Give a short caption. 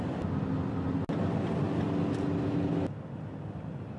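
A van driving at highway speed, heard from inside the cab: a steady engine hum and road rumble.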